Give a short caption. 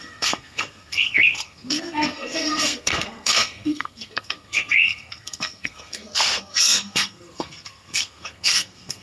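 Low, indistinct voices in the background, with frequent short clicks and taps and a few brief high squeaks.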